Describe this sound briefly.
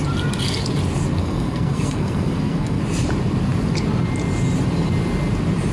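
A domestic cat chewing and lapping soft wet cat food from a plastic tray: small scattered wet clicks and smacks. Under it runs a steady low hum, which is the louder sound.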